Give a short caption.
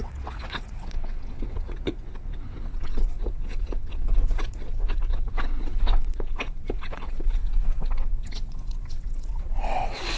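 Close-miked eating sounds: biting into and chewing a thick slab of bacon and cheese slices, with many small wet mouth clicks. The chewing comes in uneven bursts.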